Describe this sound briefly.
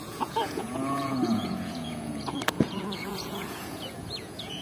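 A chicken clucking.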